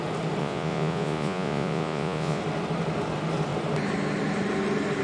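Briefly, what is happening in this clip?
Steady mechanical hum with a low drone, like a kitchen fan or motor running.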